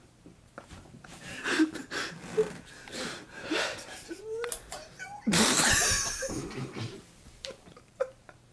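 Young men laughing and giggling, with a loud burst of laughter about five and a half seconds in.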